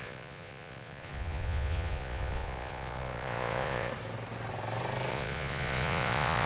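ATV engines running and drawing closer, the steady low engine note growing louder.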